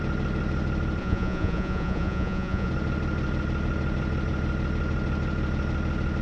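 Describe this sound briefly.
Hino truck's diesel engine idling steadily, with a steady high-pitched whine over it.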